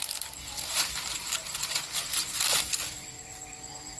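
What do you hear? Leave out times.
Dry palm-leaf nest litter rustling and crackling.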